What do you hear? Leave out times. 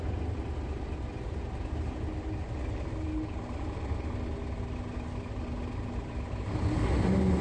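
Scania P truck's diesel engine idling steadily in neutral, heard from inside the cab.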